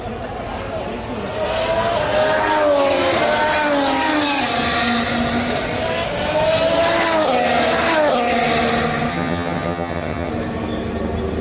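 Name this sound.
race car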